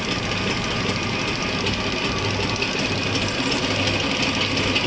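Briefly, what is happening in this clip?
Zexel six-cylinder in-line diesel injection pump running on a test bench, a steady mechanical hum with a pulsing low beat and a metallic rattle, while its fuel delivery is being calibrated.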